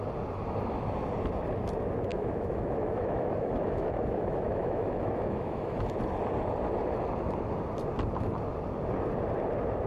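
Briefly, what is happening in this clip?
Steady rushing wind and tyre rolling noise from a small vehicle moving at about 15 mph, heard through a plastic sandwich bag covering the camera's microphone, with a few light taps.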